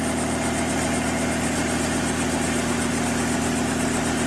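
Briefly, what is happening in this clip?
Robinson R44 Astro helicopter's Lycoming O-540 six-cylinder piston engine running steadily, with the main rotor turning, on its first ground run after a 2,200-hour overhaul.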